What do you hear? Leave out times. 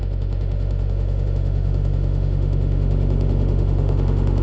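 Subwoofer playing a loud, steady low bass tone with a buzzing edge, driving a plastic dish of oobleck on its cone.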